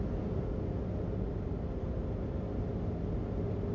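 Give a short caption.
Car cruising at expressway speed, heard from inside the cabin: a steady drone of tyre and engine noise, with a faint steady whine over it.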